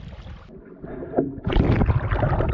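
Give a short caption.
Water sloshing and splashing along the side of a paddled wooden cedar-strip canoe as it moves through choppy water.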